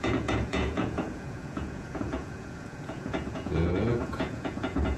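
Spatula and frying pan clicking and knocking against each other and the gas stove while a blin cooks, with several sharp knocks in the first second, then lighter scattered taps. A short wavering tone sounds about four seconds in.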